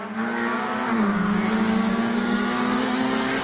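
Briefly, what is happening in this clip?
Škoda Fabia R2 rally car's 1.6-litre four-cylinder engine running at high revs over several passes. The pitch stays high and steady for long stretches.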